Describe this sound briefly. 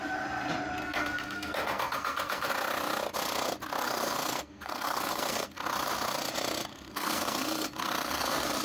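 Wood lathe spinning a coconut palm log while a hand-held turning tool cuts into it.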